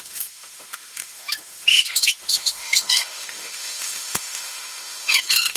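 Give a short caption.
A door panel being handled and shifted on cardboard.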